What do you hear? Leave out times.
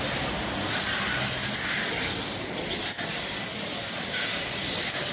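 Several electric RC touring cars racing, their brushless motors whining in repeated short rising and falling sweeps as they accelerate and brake through the corners, over a steady hiss.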